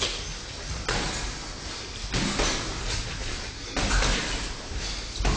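Boxing gloves landing punches on a sparring partner's gloves and mitts: several sharp slaps at irregular intervals, some in quick pairs.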